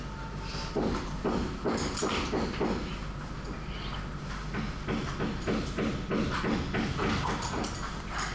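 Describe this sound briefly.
Irregular knocking and banging of building work, coming in clusters of quick knocks, over a steady low hum.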